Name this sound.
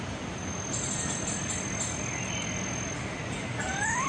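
rooster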